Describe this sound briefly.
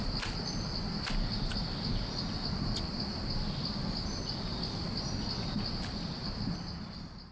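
Forest ambience: a steady high-pitched insect drone with birds calling in short, falling chirps. A few sharp clicks sound in the first part.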